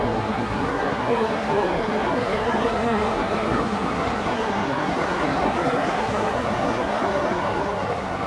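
Steady road traffic noise, an even continuous wash with no single vehicle standing out, with a faint hum that fades out about halfway through.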